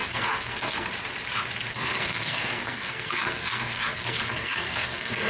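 Wooden spoon stirring and scraping semolina and flour roasted in butter, with sugar just added, in a small nonstick frying pan over a gas flame, with a light sizzle of the mixture frying. The strokes come about two or three a second.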